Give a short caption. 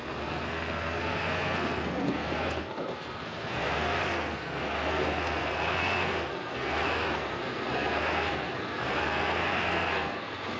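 Diesel engine of an old Ford OBS crew-cab pickup running as the truck drives slowly forward.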